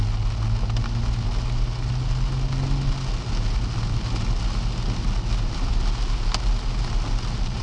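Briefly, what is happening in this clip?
Inside the cabin of a BMW M140i xDrive: its turbocharged 3.0-litre straight-six drones low under the hiss of tyres on a wet road and rain on the car.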